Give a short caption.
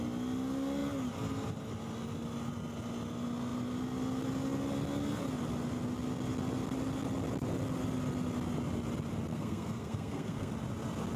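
Honda CBR250R's single-cylinder engine pulling away.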